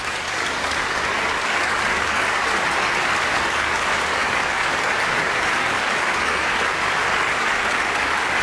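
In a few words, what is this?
audience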